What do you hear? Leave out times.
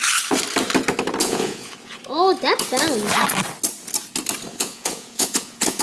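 Two Beyblade Burst spinning tops (Arc Bahamut and Tornado Wyvern) clashing against each other in a plastic stadium. A few louder knocks come first.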